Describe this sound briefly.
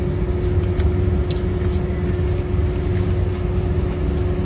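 A truck idling, heard from inside the cab: a steady low hum with a constant tone over it. Small clicks and taps are scattered through.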